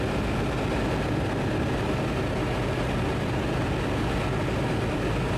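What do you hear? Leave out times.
Cabin noise of a Tecnam P2002-JF light aircraft in flight: its Rotax 912 four-cylinder engine and propeller running steadily with a loud, even drone.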